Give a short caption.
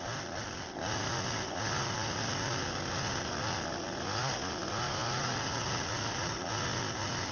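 Replica Stihl two-stroke gasoline chainsaw with a 20-inch bar running under load, cutting lengthwise along a log to slab off a plank.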